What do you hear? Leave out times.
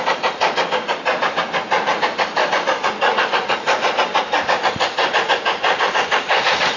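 BR Standard Class 5MT 4-6-0 steam locomotive No. 73096 working a train with a rapid, even beat of exhaust chuffs and hissing steam. It grows louder as it approaches.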